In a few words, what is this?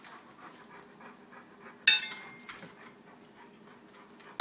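food bowl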